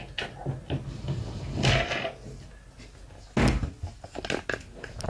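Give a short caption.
Handling noise on a desk: scattered clicks, knocks and rustling.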